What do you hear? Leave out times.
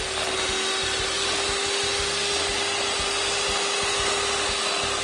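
Electric hand mixer running steadily, its twin beaters whipping egg whites and sugar in a plastic bowl.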